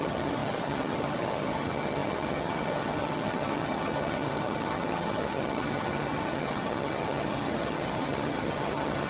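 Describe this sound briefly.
A steady, even mechanical hum with a few faint steady tones running through it, unchanging throughout.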